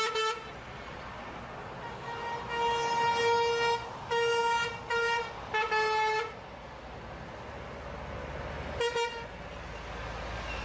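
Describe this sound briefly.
Semi-truck air horns tooting in quick runs of short blasts.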